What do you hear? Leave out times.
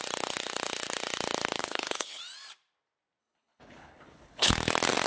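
Cordless impact wrenches, a Parkside and a DeWalt DCF894 18V, hammering rapidly as they drive 12 x 220 mm lag screws into a wooden log. There are three long runs of impacting, each starting abruptly, broken by silent gaps.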